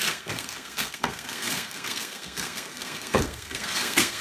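Wrapping paper being torn and crumpled: a steady rustle broken by several sharp rips.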